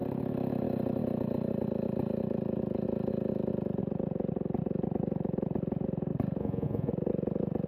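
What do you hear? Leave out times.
Stihl 070 chainsaw ripping an ironwood log lengthwise, its big two-stroke engine running at full throttle under load.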